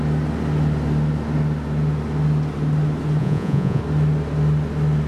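Motorboat engine running underway, a steady low drone that throbs evenly about two and a half times a second, over the rushing wash of the wake and wind.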